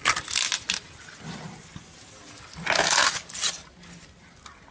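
Giant panda biting and chewing a bamboo shoot: two bouts of crisp crunching, the first just after the start and the second about three seconds in.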